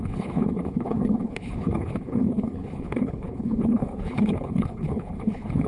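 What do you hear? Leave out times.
Mountain bike's knobby tyres rolling over a gravel dirt road: a steady rumble with a constant patter of small rattles and knocks.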